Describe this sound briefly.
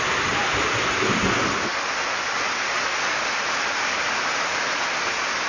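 Heavy rain pouring steadily.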